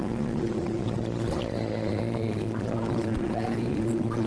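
Steady low hum of a fishing boat's motor running, a drone holding a few constant tones.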